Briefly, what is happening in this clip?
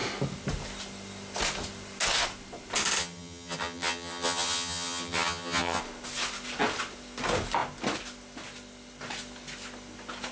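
Indoor household handling: a string of knocks, clicks and clatters like doors, drawers and objects being picked up and set down.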